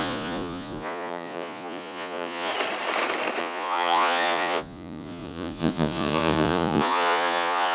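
Electric motor of a Traxxas radio-controlled rally car whining as it revs up and down, over the noise of its tyres running through grass. The sound changes abruptly several times.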